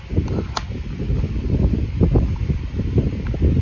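Wooden alphabet puzzle pieces being pressed into a wooden peg board, with two sharp clicks of wood on wood, about a second in and near the end, over a steady low, uneven rustling and rumbling.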